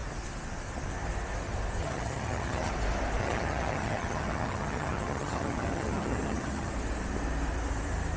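Steady road-traffic noise with a low rumble, swelling slightly about halfway through as a vehicle passes.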